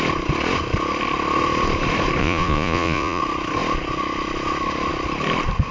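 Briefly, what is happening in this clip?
Yamaha dirt bike engine running and revving with the throttle while riding a rough trail, with occasional knocks and rattles from the bike over bumps.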